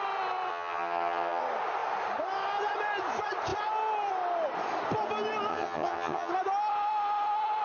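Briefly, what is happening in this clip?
A football commentator's long drawn-out goal cries, several held shouts each rising and falling in pitch.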